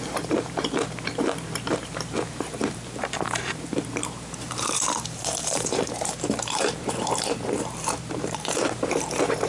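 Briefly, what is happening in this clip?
Close-miked biting and chewing of crispy fried chicken drumsticks: irregular crunches of the fried coating, loudest in a few clusters of bites, between quieter chewing.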